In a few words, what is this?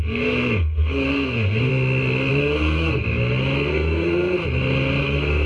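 motorcycle engine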